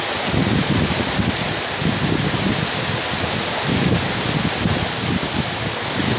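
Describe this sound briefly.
Waterfall crashing down a rock face onto boulders: a steady, dense rushing hiss with uneven low surges under it.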